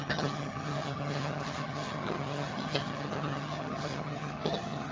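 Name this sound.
wok stir-frying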